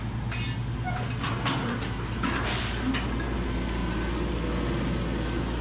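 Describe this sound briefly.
Diesel engine of a crawler excavator running close by, a steady low drone.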